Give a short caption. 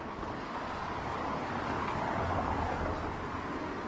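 A vehicle passing on a wet street.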